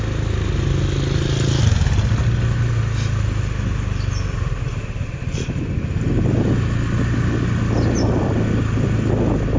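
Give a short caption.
Motorcycle engine running steadily while riding along a lane.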